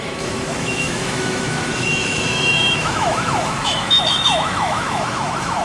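A yelp-type siren wailing rapidly up and down, about three sweeps a second, starting a little past halfway, over a steady noise of street traffic.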